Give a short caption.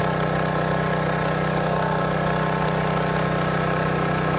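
A small engine running steadily, with an even, unchanging drone.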